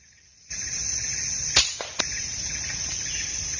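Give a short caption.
A single sharp air-rifle shot.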